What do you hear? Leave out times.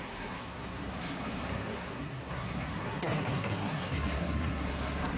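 Telehandler's diesel engine running as the loader bucket pushes wet slurry-like cattle muck along a shed floor.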